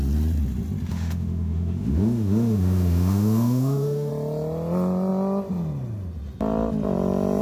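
Motorcycle engine revving: a quick blip about two seconds in, then the pitch climbs steadily as the bike accelerates away and drops off. Near the end it cuts abruptly to another engine running steadily at higher revs.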